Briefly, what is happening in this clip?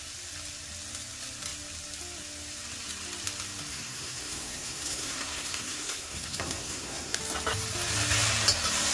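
Shredded cabbage and carrots sizzling in hot oil in a steel wok.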